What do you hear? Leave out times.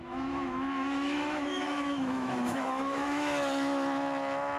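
Hill-climb prototype race car engine running hard at high revs up the course.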